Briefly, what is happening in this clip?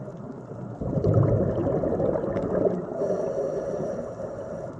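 Underwater recording of bubbles.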